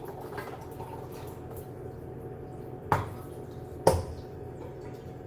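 Water trickling into an emptied soup can as it is rinsed out, with two sharp metallic clinks about a second apart a little past the middle.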